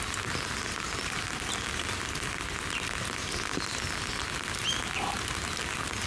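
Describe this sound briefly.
Light rain pattering and dripping, with many sharp single drips throughout.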